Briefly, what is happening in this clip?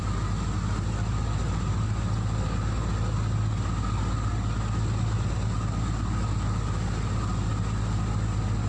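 Boat engine running steadily under way, a constant low drone with the rush of the hull through the water.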